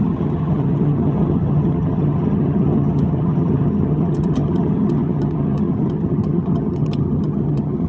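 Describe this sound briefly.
Car driving at highway speed: steady road and engine noise.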